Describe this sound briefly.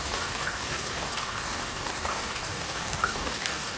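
Light rain falling on grass with a trickle of water from a downspout: a steady hiss dotted with many small drop sounds.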